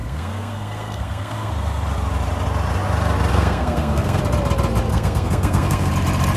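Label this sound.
snowmobile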